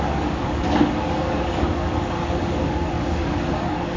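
A steady low mechanical rumble with a constant hum, and a single short knock about a second in.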